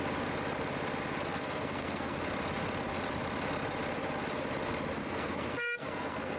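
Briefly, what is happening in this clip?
Miniature railway locomotive's engine running steadily as the train travels along the track, a constant drone with fixed tones.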